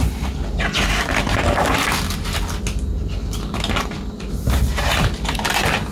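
Paper pages of a spiral-bound book being turned by hand, rustling and swishing in two spells, the second after a short lull.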